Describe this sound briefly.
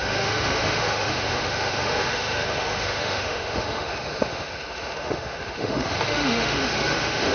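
Motorcycle engine running while being ridden, under a steady noisy rush.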